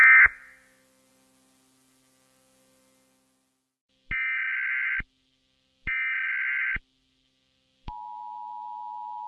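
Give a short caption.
Emergency Alert System SAME data tones.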